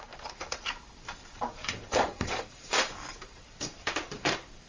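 Wooden colored pencils clicking and clacking as they are picked out of their tin tray and set down, with two louder knocks about two and three seconds in as the tin is handled.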